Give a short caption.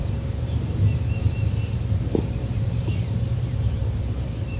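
Spring woodland ambience: faint, high songbird calls and trills over a steady low background rumble.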